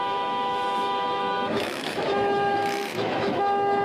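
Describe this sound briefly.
Car horn honking in celebration.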